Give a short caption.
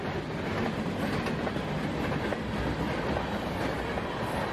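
BNSF freight train passing close by.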